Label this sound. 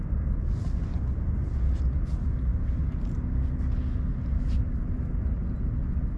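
background rumble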